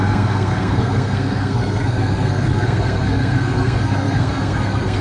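Homemade magnet engine with a 5 kg flywheel and magnet crankshaft, driven by a small 12 V electric motor, running steadily with a constant low hum.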